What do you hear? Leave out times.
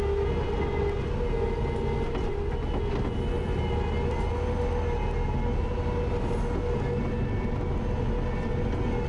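Bobcat T650 compact track loader's diesel engine running steadily under working load while grading dirt, heard from inside the cab, with a constant whine over a deep rumble.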